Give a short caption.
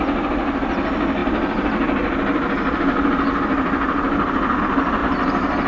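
Distant excursion train hauled by a JA-class steam locomotive and two DA-class diesel locomotives, approaching with a steady engine rumble that grows gradually louder.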